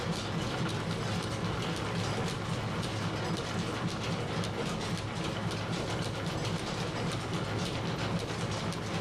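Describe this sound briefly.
Old belt-driven milling machine running while it cuts gear teeth, with a steady, dense, rapid clatter from the cutter, gearing and drive.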